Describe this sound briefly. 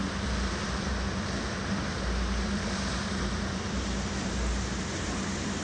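Loud, steady rushing and churning of pumped water forming a standing wave in an artificial surf pool, with a steady low hum underneath.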